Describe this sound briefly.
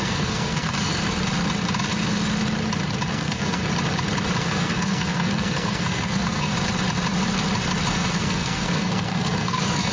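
Racing kart engine idling steadily, heard up close from a camera mounted on the kart.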